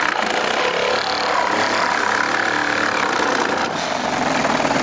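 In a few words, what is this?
reciprocating saw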